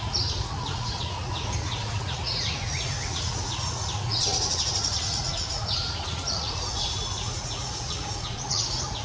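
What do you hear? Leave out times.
Outdoor ambience of many small birds calling.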